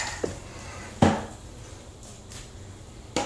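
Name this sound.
scraping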